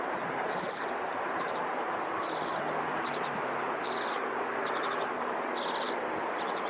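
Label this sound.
outdoor ambience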